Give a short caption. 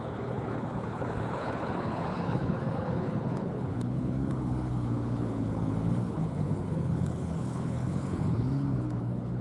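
Road traffic passing on a seaside road.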